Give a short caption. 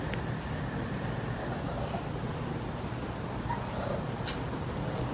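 Steady high-pitched chirring of night insects, crickets.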